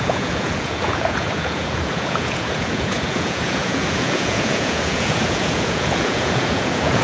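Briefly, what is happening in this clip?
Steady wash of lapping water.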